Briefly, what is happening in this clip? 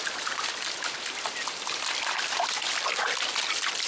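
A Cavalier King Charles spaniel splashing through a shallow stream, a quick, irregular run of small splashes and paw steps in water and wet leaves.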